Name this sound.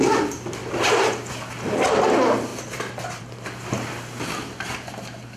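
zipper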